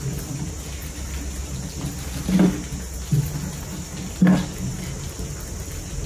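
Rats dropping through the tipping-plate tube of a glass-tank trap, landing with two dull thuds about two seconds apart and a softer knock between them, over a steady low background noise.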